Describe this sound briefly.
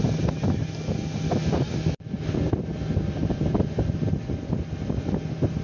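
A small fishing boat's engine running steadily under way, a constant hum, with wind buffeting the microphone.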